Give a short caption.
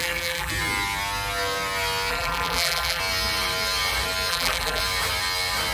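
A few handling clicks and knocks.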